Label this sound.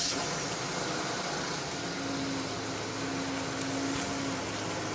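car engine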